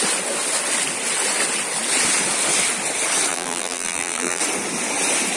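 Feet splashing and sloshing as people wade through a shallow, fast-flowing muddy stream, over the steady rush of the water.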